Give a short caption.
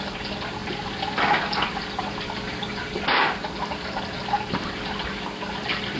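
Home aquarium's water running steadily.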